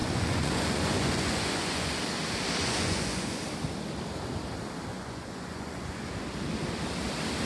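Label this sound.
ocean waves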